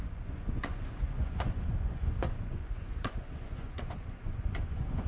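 A steady low rumble with a sharp knock about every three-quarters of a second, evenly spaced, seven times.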